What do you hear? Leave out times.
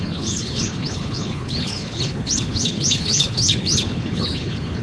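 Small songbirds singing, phrase after phrase of quick repeated high notes, over a steady low background rumble.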